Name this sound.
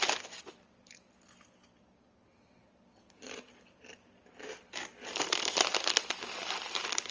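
chewing chips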